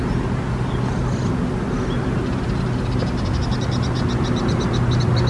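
A quick, even trill of high ticking notes, about seven a second, from a small animal, starting about two seconds in. Under it is a steady low hum.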